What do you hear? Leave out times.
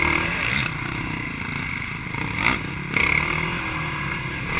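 Racing ATV (quad) engine revving up and down as it is ridden hard over a rough trail, heard close from the machine itself. Several sharp knocks come through from the bumps.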